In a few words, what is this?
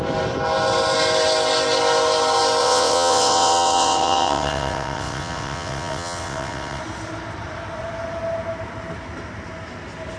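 freight train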